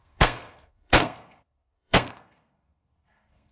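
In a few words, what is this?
crow call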